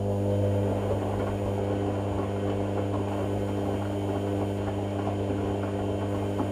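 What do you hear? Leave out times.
Hotpoint Ultima WM72/76 washing machine's drum motor turning the drum during a boil wash.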